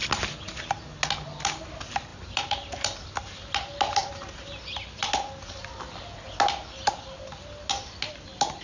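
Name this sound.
olive cracking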